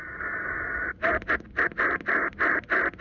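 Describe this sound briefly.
Shortwave receiver hiss in upper sideband from a Choyong LC90 speaker.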